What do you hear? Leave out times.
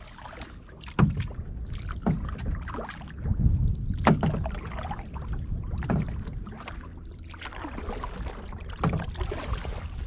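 Canoe paddle strokes in calm lake water.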